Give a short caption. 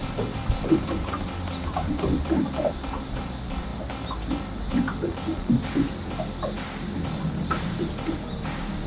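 Crickets chirring in one steady, unbroken high trill, with a few faint scattered taps and small knocks underneath.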